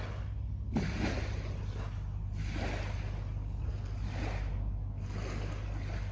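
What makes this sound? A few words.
waves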